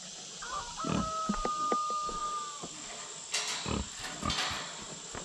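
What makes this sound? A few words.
rooster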